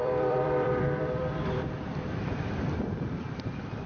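Amtrak passenger locomotive's multi-note air horn sounding one held chord that stops about a second in, over a low rumble that carries on and slowly fades.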